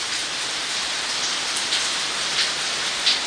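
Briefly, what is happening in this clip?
Steady rain falling on grass and leaves.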